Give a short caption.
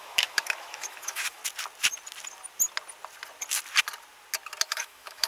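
Four-way cross lug wrench spinning lug nuts off a car wheel.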